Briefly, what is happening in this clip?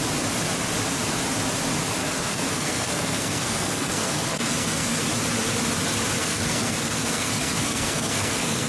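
Water gushing and splashing steadily into the stone pit beneath an old water mill, a loud unbroken rush.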